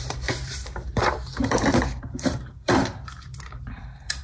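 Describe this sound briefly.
Paper and stickers being handled at a desk: irregular rustling, peeling and scraping.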